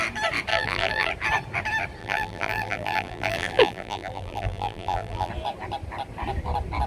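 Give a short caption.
A flock of flamingos calling, with many short honks overlapping without a break.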